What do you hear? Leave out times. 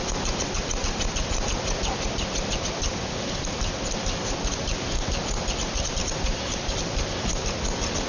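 Grooming chunker shears snipping through a Wheaten Terrier's coat on top of the head.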